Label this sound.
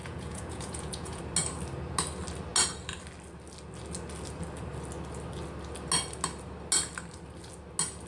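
utensil stirring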